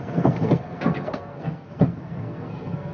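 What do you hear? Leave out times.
City bus engine heard from inside the bus while driving.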